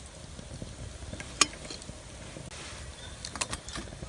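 Wood fire crackling in a small stainless box stove: faint ticking with one sharp pop about one and a half seconds in and a few more clicks near the end.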